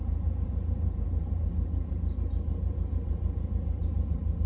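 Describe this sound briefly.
Narrowboat's inboard diesel engine running steadily under way: a continuous low chugging drone with a fast, even beat.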